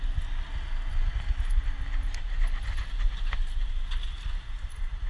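Steady low rumble and irregular bumping from a GoPro strapped to a moving dog's back, with a couple of sharp clicks about two and three seconds in.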